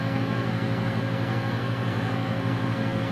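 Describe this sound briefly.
Steady electrical hum and buzz from a toroidal transformer and diode rectifier charging a bank of 3,000-farad supercapacitors under heavy load, around 50 amps on the low-voltage side.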